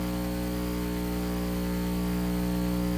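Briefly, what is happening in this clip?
Steady electrical mains hum with many overtones, unchanging throughout, from the chamber's sound and recording system.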